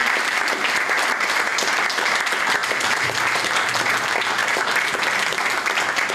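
Audience applauding, a dense and steady clapping.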